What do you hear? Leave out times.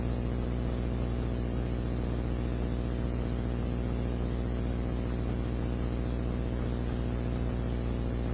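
Steady, unchanging low hum made of several even tones, with a constant hiss over it.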